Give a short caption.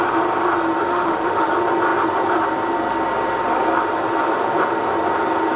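Milling machine drilling a hole through a 4140 alloy steel plate with a large twist drill: the spindle runs steadily with a constant tone over the even noise of the drill cutting.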